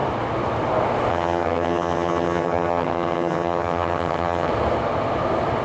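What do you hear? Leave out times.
Hankyu 8300 series electric train heard from inside the car running through a subway tunnel: a loud, steady rumble of wheels on rail.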